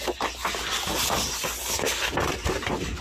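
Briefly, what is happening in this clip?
Paper and card being handled: irregular rustling, scraping and light taps as glossy printed inserts, a folder and photocards are picked up, slid and shuffled.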